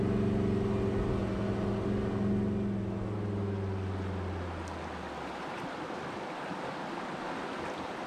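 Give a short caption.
Creek water rushing over rocks at a 4WD crossing.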